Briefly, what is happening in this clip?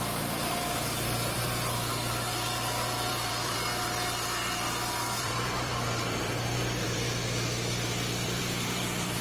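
Wood-Mizer EG200 board edger running under load, its saws cutting the bark edges off a slab, over a steady low machine hum.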